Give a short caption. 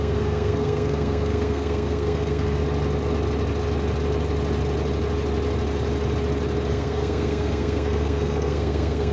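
Diesel engine of a 200 kVA Kirloskar silent generator running steadily, a constant hum with a clear steady tone.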